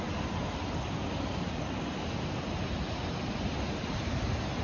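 Steady rush of sea surf and wind, even and unbroken, with no engine running.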